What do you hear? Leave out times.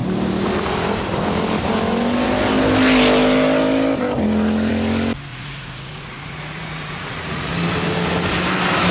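Rally cars at full speed on loose-surface stages, in several short passes. Engines rev hard and drop through gear changes, over the hiss of tyres and thrown gravel.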